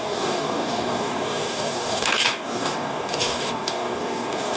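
Utility knife cutting a manila file folder and the folder being handled: a short, loud papery crackle just over two seconds in, then a few light ticks, over a steady background hum.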